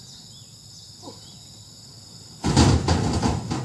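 Oil palm fruit bunches thudding and rattling into a truck's cargo bed as they are loaded, one loud burst of knocks lasting about a second, a little past halfway. A steady high insect drone runs underneath.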